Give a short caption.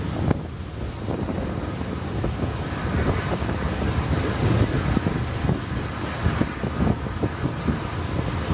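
Steam-hauled train running and picking up speed, heard from a carriage window.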